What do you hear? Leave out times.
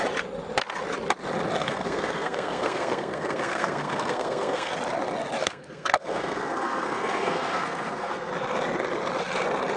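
Skateboard wheels rolling over concrete and paving stones, broken by sharp pops and landing slaps of the board as tricks are done, a dozen or so hits in all.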